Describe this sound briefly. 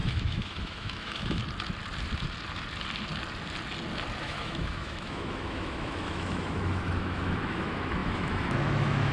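Riding noise from a Giant mountain bike on a dirt and gravel road: knobby tyres crunching over loose stones, with wind rushing over the microphone.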